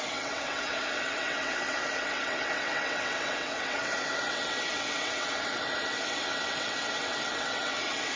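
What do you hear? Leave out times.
Handheld heat gun running steadily.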